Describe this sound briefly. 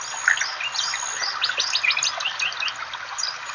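Several songbirds chirping and trilling in conifer forest over a steady rush of running water.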